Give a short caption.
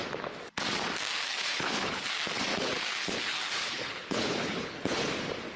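Firework rockets launching and bursting in a dense, loud run of bangs and crackling.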